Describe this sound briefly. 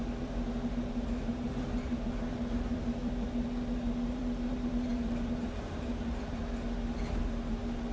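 Alexander Dennis Enviro200 single-deck bus heard from inside the passenger saloon while under way.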